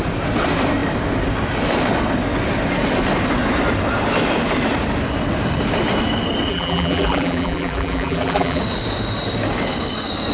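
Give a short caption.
Cars of a double-stack intermodal freight train rolling past on a curve, a steady rumble of wheels on rail with recurring clacks.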